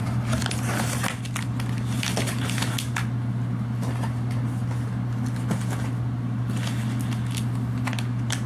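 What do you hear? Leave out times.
A cardboard granola-bar box being opened and handled: cardboard tearing and rustling, with the wrapped bars inside crinkling as they are moved and pulled out.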